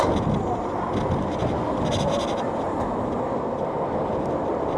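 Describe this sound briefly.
Swarm B&M wing coaster train rolling slowly along the final brake run into the station, a steady rumble of wheels on track.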